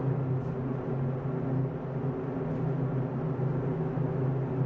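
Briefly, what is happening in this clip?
Steady hum of a paint booth's ventilation fan.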